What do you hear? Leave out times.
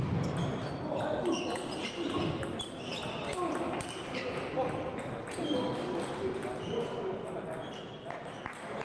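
Table tennis ball struck by paddles and bouncing on the table in rallies, a string of sharp clicks, over indistinct voices.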